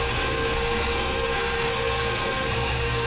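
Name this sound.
computer fan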